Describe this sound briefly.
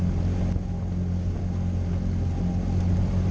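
Suzuki DF20A four-stroke outboard motor running steadily under way, pushing a small aluminium boat, heard from aboard the boat.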